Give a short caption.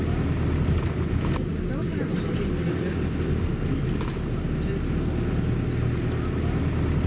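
Steady low engine and road rumble of a car heard from inside its cabin while it drives slowly, with a few brief clicks.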